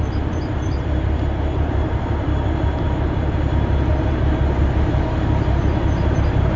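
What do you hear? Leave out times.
ChME3 diesel shunting locomotive's six-cylinder diesel engine running as it passes, growing louder as it nears.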